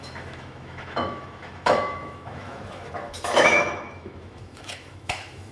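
Kitchen clatter: a string of knocks and clinks, some ringing briefly, as an oven door is opened and a terracotta Römertopf clay baking dish is taken out and set down on a wooden board. The loudest clatter comes about three and a half seconds in, with small knocks near the end.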